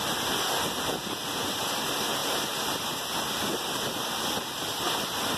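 Waterfall crashing into its plunge pool at close range: a steady, unbroken rush of falling water.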